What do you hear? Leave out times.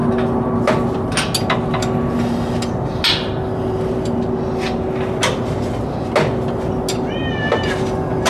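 Spanner clicking and clinking against metal at irregular intervals as a starter-motor mounting bolt is worked out, over a steady hum.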